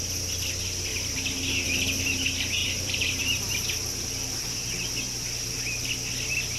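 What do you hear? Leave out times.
Outdoor bush ambience.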